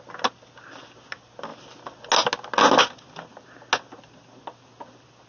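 Clear plastic blister tray crackling and clicking as it is handled, with a few sharp clicks and a louder cluster of crinkles about two to two and a half seconds in.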